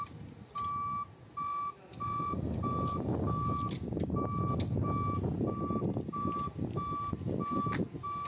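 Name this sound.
reversing alarm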